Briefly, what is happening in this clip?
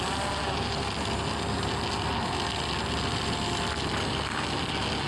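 Electric motor of an RC autogyro running as it taxis over rocky ground, its pitch rising and falling a few times with the throttle.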